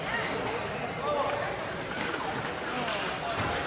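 Overlapping chatter of several spectators' voices in an ice hockey rink, with a few faint sharp clicks.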